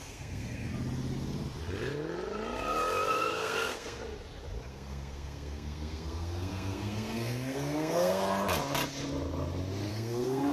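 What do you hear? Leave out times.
Cars' engines driving past one after another.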